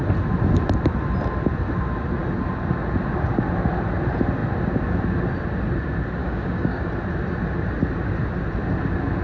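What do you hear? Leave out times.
Siemens P2000 light-rail train running steadily along the track, a continuous rumble of wheels and running gear heard from inside the front of the car.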